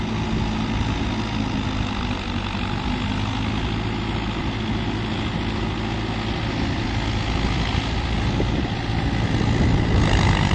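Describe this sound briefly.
Mahindra tractor's diesel engine running steadily while its rotavator churns a flooded paddy field, growing louder as the tractor comes closer.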